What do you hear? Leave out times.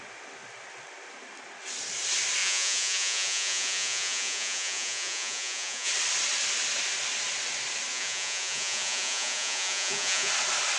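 Seasoned chicken pieces tipped from a bowl into a hot pot, searing for stew chicken with a loud, steady sizzle.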